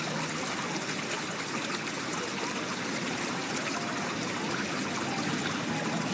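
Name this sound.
water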